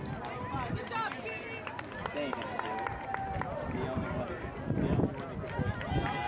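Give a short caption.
Many voices of spectators calling out and chattering at once, with runners' footsteps passing on the track.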